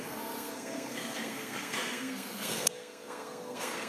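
Gym room noise: a steady mixed murmur of the room, with one sharp click about three seconds in.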